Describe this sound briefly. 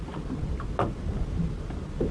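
Small motorboat's hull knocking and slapping as water hits it.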